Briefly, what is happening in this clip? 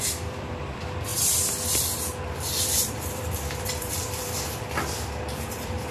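A hand rubbing along a self-adhesive velcro strip to press it onto a window frame, in several short swishes.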